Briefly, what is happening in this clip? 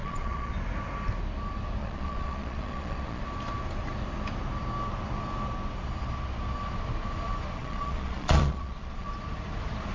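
Truck engines running with a steady low rumble on a busy street.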